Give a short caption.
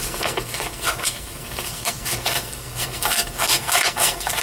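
Scissors snipping and a padded paper mailer crinkling as it is cut open and handled.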